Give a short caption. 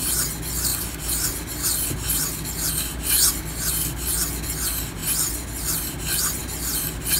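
Dalton 07 Militia knife blade being stroked back and forth on a wet Venev bonded diamond stone: a steady run of rapid, even scraping strokes, steel grinding against the abrasive.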